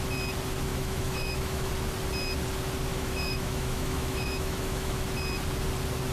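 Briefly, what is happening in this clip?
Steady static hiss from an analog FPV video link's audio channel.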